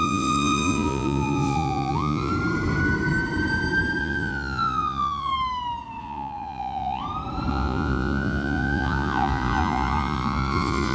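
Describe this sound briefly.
Emergency vehicle sirens wailing: pitches fall slowly.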